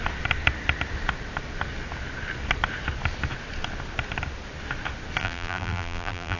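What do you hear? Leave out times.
Mountain bike riding along an asphalt road.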